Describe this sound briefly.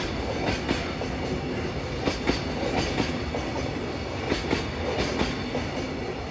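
Container flatcars of a JR Freight train rolling past, the wheels clattering over rail joints in repeated clusters of clicks over a steady rumble.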